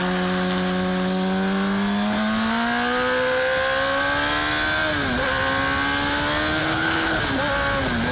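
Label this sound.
motorcycle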